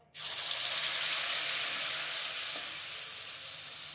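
Ground red chili and shallot spice paste hitting hot oil in a wok: a loud sizzle starts suddenly about a third of a second in, then carries on as a steady sizzle that eases slowly as the paste fries.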